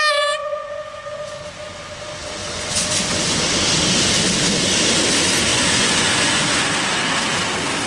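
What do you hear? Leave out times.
Arriva class 628 diesel multiple unit sounding one short horn blast as it enters the station.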